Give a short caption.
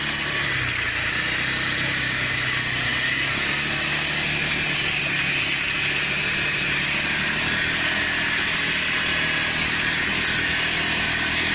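Quad bike (ATV) engine running under way, heard from the rider's seat.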